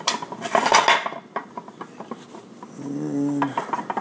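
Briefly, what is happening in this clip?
Hookah stand parts being fitted together by hand.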